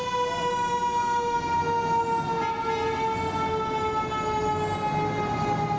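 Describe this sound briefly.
Fire engine's motor running as the truck pulls out, with a few short knocks.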